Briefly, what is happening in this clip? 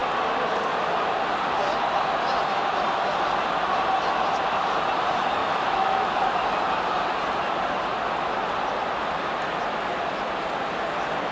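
Steady background noise of a large stadium crowd, an even wash of many distant voices with no single sound standing out.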